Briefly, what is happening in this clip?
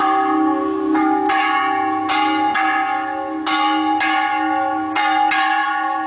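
Church bells pealing a repique, the rapid festive ringing of several bells that calls to mass.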